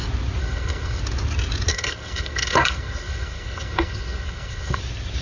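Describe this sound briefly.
Scissors trimming a small piece of paper, with light handling and rustling.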